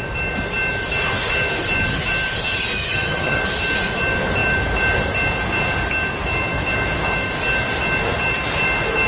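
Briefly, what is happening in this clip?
Freight train of autorack cars rolling past steadily, its wheels rumbling on the rails, with a steady high ringing tone above the rumble.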